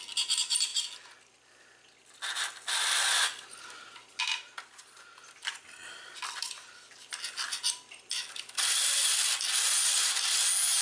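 Small electric motor and gears of a vintage Tyco slot car whirring in short bursts, then running steadily for the last three seconds with a high whine. The cars are running dry, not yet oiled, and one sounds like it needs oil.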